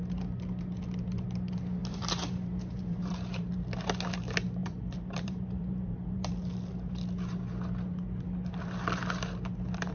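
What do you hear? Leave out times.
Plastic bag and paper food wrapper rustling and crinkling as a bun is unwrapped and bitten into, in short scattered bursts with small clicks, over a steady low hum.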